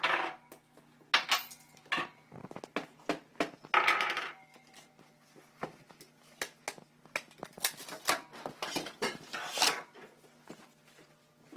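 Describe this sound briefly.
Small objects clattering and knocking on a wooden desk as hands rummage through a zipped fabric case and pick up small tools, in a string of irregular clicks and taps.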